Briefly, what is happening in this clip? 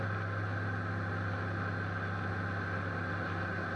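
Beechcraft Baron B55's piston engines and propellers running steadily in flight, an even drone heard inside the cockpit.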